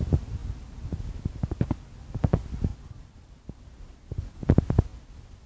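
Irregular low rumbling thumps on the microphone, bunched into three short clusters a couple of seconds apart.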